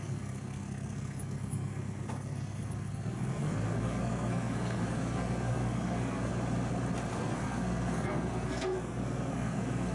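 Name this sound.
diesel engine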